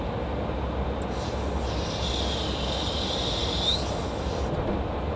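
Steady in-flight rumble and rushing air heard at a KC-135 tanker's boom operator station during aerial refueling. A high whine comes in about one and a half seconds in, rises sharply just before four seconds, and fades about a second later.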